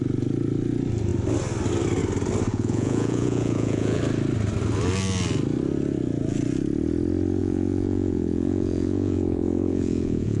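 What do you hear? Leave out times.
Apollo RFZ 125cc pit bike's single-cylinder four-stroke engine running under way, its pitch repeatedly rising and falling as the throttle is opened and closed. Scattered clatter and scraping come from the bike going over the rough trail.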